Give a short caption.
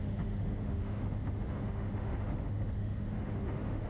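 Motorcycle engine running at a steady cruising speed with an even, unbroken drone, mixed with wind rushing past the rider's microphone.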